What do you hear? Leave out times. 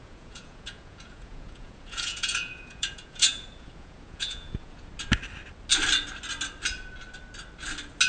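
Metal gate and chain being handled.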